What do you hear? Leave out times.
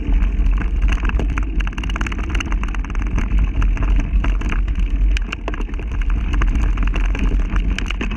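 Heavy wind rumble on the microphone with frequent rattles and knocks, from a camera jolting along a bumpy dirt trail at speed.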